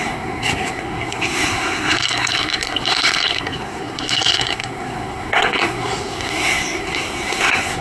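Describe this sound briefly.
Dry cat kibble rattling and clattering in plastic food bowls in short bursts as a bowl is handled, with a few sharp clicks of hard pieces or a bowl knocking on a concrete floor.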